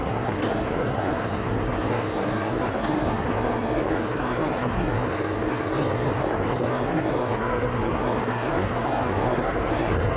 Soundscapes > Urban
Old recording, made probably with phone, during my 2015 January work commute. Part 5: Footsteps on platform You can hear traffic from a street nearby, PA and some distinctive footsteps.